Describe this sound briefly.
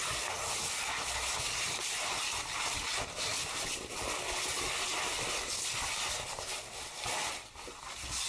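Thin plastic sheeting from a dog's paddling pool being handled and smoothed out, a dense crinkling and rustling.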